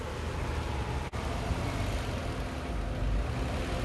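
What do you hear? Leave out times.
Kia Stinger GT's twin-turbo V6 running at a slightly raised idle while intake carbon cleaner is drawn in through the PCV line, the revs fluctuating on their own and the engine sounding close to stalling, which is normal while the cleaner is fed in.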